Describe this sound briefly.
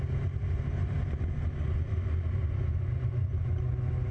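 Single-seater formula race car's engine heard onboard, running at low revs as the car rolls slowly.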